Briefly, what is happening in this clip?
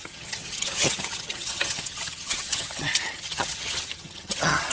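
Mountain bike being ridden down a rough dirt woodland trail: the bike rattles and clicks over the ground with steady tyre rumble.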